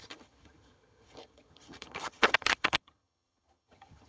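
A quick run of sharp clicks and knocks about two seconds in, over faint scattered handling noise, then it cuts to dead silence for about a second near the end.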